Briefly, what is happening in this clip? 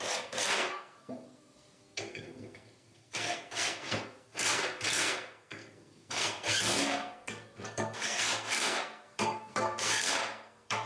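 Irregular hammer blows on the steel frame and slides of a homemade forge press, each strike fading quickly, often coming in twos or threes.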